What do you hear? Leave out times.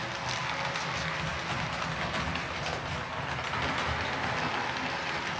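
H0-scale model SU46 diesel locomotive and coach running along the layout's track: a steady whirring rattle with fine rapid clicking of the wheels over the rails.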